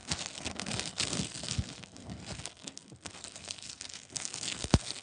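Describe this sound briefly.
Plastic shrink-wrap being torn and crinkled off a DVD case, a long run of crackling with many small clicks.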